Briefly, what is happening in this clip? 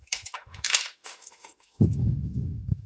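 Hands rummaging through a fabric bag of dongles and cables: a few short bursts of rustling, clinking and dull knocks.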